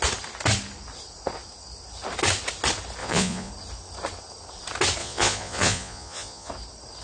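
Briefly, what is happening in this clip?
Steel hand axe and punch shield striking a pell of stacked rubber tires.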